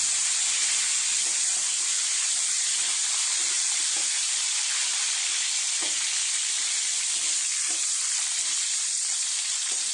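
Chopped lemongrass and garlic sizzling steadily in hot oil in a pan, stirred with a spatula now and then.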